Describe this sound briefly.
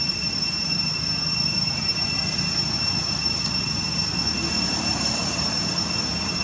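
Steady outdoor background noise with a constant high-pitched whine.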